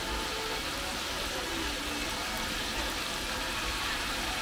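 Hot oil bubbling and sizzling steadily in a large pan as battered capelin with roe deep-fries, over a low steady rumble.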